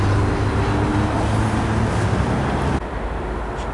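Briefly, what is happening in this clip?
Road traffic noise.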